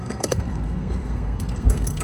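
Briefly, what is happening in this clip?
Walking into a shop while filming on a phone: footsteps and handling rumble, with metallic jingling a few times.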